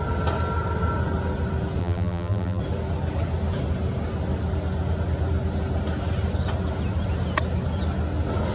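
Steady low background rumble of distant vehicles, with a faint steady hum and one sharp click about seven and a half seconds in.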